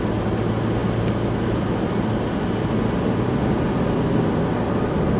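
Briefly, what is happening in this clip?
A car driving at highway speed: a steady hum of tyre and engine noise.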